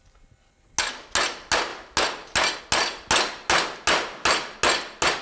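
A hammer striking a metal fender-skirt mounting bracket clamped in a vise, bending it over to a 90-degree angle. There is a steady run of about fourteen blows, a little under three a second, starting about half a second in.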